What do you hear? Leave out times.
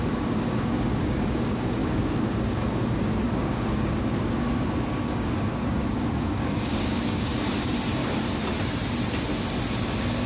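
CNC fiber laser cutting machine running over steel plate: a steady rushing noise.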